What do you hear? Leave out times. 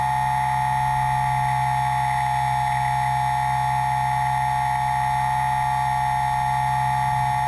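Motor and propellers of a radio-controlled aircraft, heard from the camera mounted on it: a loud, steady whine that holds one pitch at constant throttle.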